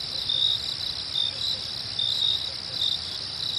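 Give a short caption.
Crickets chirping steadily in a fast, pulsing high trill.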